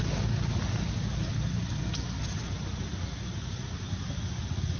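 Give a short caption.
Steady outdoor background noise.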